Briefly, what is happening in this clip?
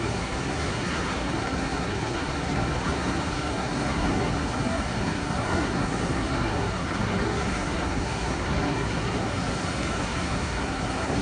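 Zhongtai ZTM-D film slitter rewinder running: a steady, even mechanical noise from its rollers and rewind shafts, with faint steady tones above it.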